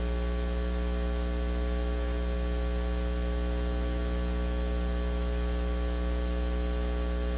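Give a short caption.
Steady electrical mains hum, a low buzz made of many even tones, at a very low level.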